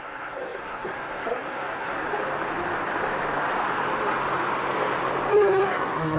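Outdoor nature ambience: a steady hiss that fades in and slowly swells, with a few short, low hooting bird calls, one about five seconds in.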